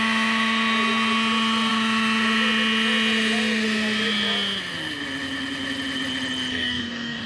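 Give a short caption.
Graupner Heli-Max 60 model helicopter's two-stroke glow engine and rotor running at a steady high pitch while it hovers and flies.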